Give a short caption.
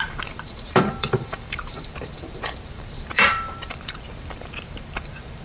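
Metal chopsticks clicking and scraping against a glass food container while picking out cheesy tteokbokki.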